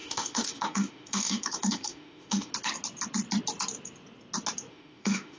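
Fast typing on a computer keyboard: quick runs of keystrokes with short pauses between them, trailing off near the end with a last key press.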